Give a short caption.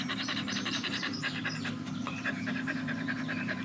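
Beagle panting fast and steadily through an open mouth, a rapid even rhythm of short breaths.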